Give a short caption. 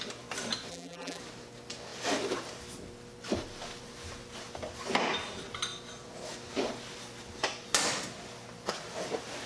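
Metal hand tools, a wrench with a cheater-bar pipe over its handle, clinking and knocking in irregular separate clicks as a small 8 mm bolt is worked loose. A steady low hum runs underneath.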